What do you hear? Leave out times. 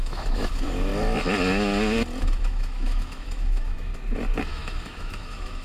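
Motorcycle running with a deep steady rumble.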